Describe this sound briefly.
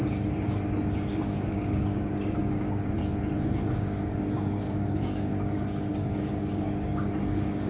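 Aquarium pump humming steadily, with water trickling and small drips. The low rumble swells briefly a couple of times.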